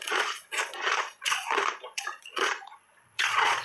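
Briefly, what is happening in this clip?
Close-miked crunching of shaved ice coated in matcha powder, chewed in big bites.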